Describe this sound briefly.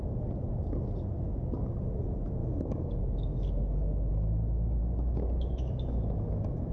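Tennis rally on an outdoor hard court.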